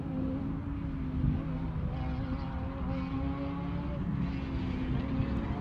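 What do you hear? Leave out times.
A BMW E46 saloon's engine revving up and down as the car is driven hard through tight turns, its pitch rising and falling again and again.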